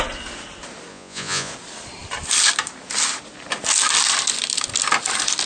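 Spatula sliding under baked cookies on a parchment-lined baking sheet, with soft, intermittent crinkling of the paper and light scrapes as the cookies are lifted off.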